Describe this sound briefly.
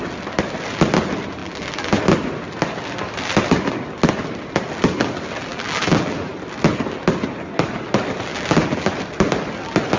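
Aerial fireworks display.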